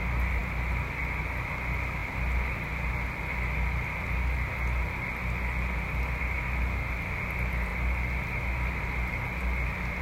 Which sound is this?
Soundscapes > Nature
Frogs & generators 02/05/2024
Sound of frogs and generators , power down in the town
night, frogs, generators